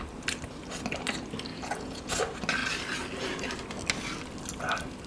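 Close-miked eating: Samyang noodles slurped and chewed, with many light clicks of chopsticks against a metal tray.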